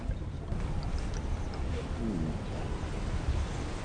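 Steady outdoor background noise, an even hiss over a low rumble, with a faint voice heard briefly about halfway through.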